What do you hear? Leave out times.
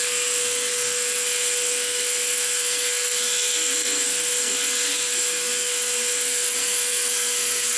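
A small electric motor spins the Rotoforge's threaded die while a drill bit, held still in needle-nose pliers, is pressed into it lathe-style to drill out its bore. The motor runs with a steady whine under a continuous high scraping hiss of the bit cutting.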